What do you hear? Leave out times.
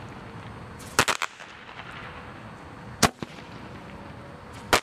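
Roman candle firing.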